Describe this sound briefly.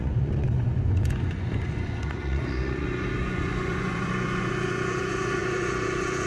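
Car cabin sound while driving: low road and engine rumble.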